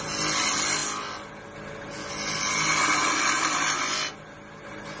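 Wood lathe running with a steady low hum while a turning tool cuts the spinning wood blank in two passes, each a loud hissing scrape of shavings coming off. The second cut is longer and stops abruptly about four seconds in.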